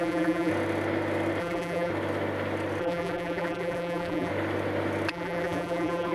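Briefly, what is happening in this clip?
An engine running steadily at an even speed, a constant hum with no revving. A few sharp knocks sound over it.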